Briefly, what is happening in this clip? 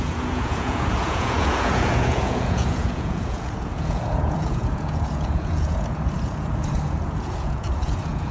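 Steady wind and rolling rumble on the microphone while riding a bicycle along a paved path.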